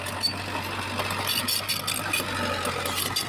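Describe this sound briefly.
Bulldozer's diesel engine running steadily while working, with metallic clanks and rattles over it.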